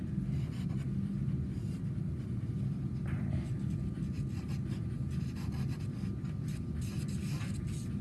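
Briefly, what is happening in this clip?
Sienna Conté pencil scratching on paper in short, irregular sketching strokes, over a steady low room hum.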